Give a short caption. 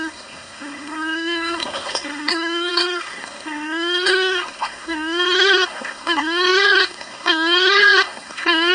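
Purple swamphen calling.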